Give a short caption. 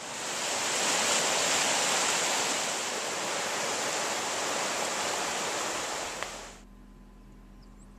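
Fast mountain river rushing over rocks: a loud, steady rush of water.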